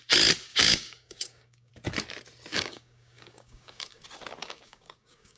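DeWalt 20V cordless impact driver run in short bursts, three in quick succession and then two more, tightening the mounting-bracket bolts on a blower motor. Lighter clicks and rattles follow as the motor is handled.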